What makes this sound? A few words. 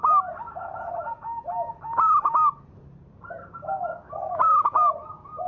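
zebra dove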